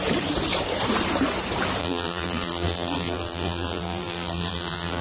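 Gentle wavelets of a calm sea lapping over a pebble shore, water trickling and fizzing among the stones.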